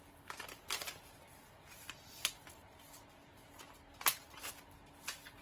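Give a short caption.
A card-backed product package being handled and turned over in the hands.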